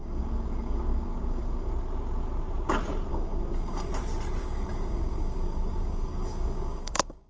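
Dashcam recording from inside a car waiting in traffic: a steady low rumble of engine idle and road noise, with a sharp knock about three seconds in as a turning car strikes a cyclist, and another short sharp click near the end.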